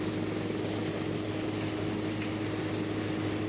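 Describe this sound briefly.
Mahindra 475 four-cylinder diesel tractor driving a thresher through its power take-off, chopping crop stalks into fodder chaff: a loud, steady running with one constant humming tone. The engine is under load from wet stalks, which the operator gives as the reason the tractor was bogging down.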